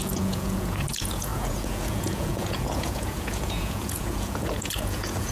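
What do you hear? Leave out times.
A person chewing and biting a cream-filled eclair, with scattered short clicks and small crunches from the mouth.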